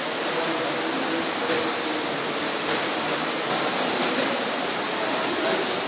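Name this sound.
running water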